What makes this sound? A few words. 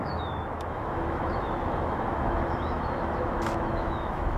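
train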